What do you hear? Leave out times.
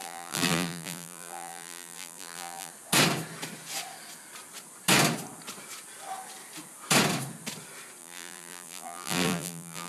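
Box jump landings.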